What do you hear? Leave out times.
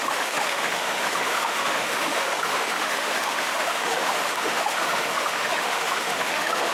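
River water rushing over rocks through a small rapid: a steady, even splashing hiss with no deep rumble.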